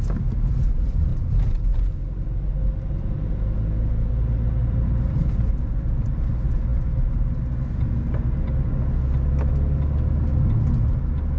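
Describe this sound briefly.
Car driving, heard from inside the cabin.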